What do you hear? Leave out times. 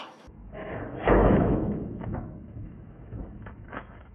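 Flint fire-starter rod scraped again and again with a metal striker to throw sparks onto toilet paper: a run of short rasping scrapes and sharp clicks, needing many strikes before the paper catches.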